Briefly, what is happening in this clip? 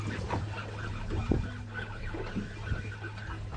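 Sea water lapping and slapping against the hull of an offshore center-console fishing boat.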